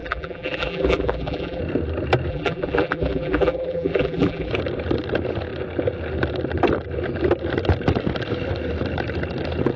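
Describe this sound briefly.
Mountain bike descending a dirt singletrack, heard close-up from an onboard camera: a steady rush of tyre and wind noise with frequent sharp clicks and knocks as the bike rattles over roots and rocks.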